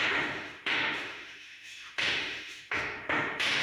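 Chalk tapping and scraping on a blackboard as words are written: about six sharp strokes, each fading quickly, the last near the end the loudest.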